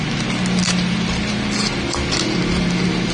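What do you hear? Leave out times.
Soft, scattered clicks and crinkles of ironed plastic-bag flower petals being handled and pressed together by hand, over a steady low hum.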